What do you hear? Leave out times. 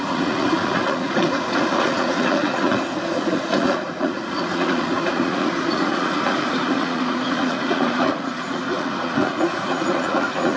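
Diesel engines of dump trucks and a wheel loader running under load.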